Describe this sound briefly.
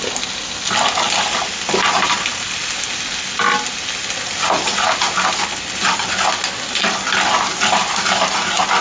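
Macaroni, onion and corn sizzling in a frying pan as they are stir-fried, with irregular clicks and scrapes of chopsticks stirring and tossing them against the pan.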